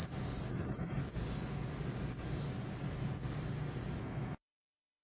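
PZT piezoelectric patch on a bolted test structure, driven with a swept-sine excitation over 6 to 8 kHz for an impedance-method structural health check. It sounds as four high-pitched rising sweeps, each about a second long, back to back, stopping about a second before the end.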